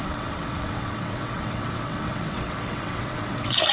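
A steady low hum, with a short splash near the end as a teaspoon of 3% hydrogen peroxide is tipped into a glass bowl of water.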